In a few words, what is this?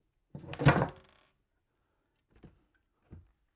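projector cover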